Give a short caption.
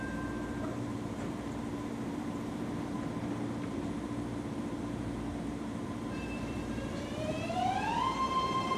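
A BART train standing at an underground platform, with a steady hum and a pulsing low rumble.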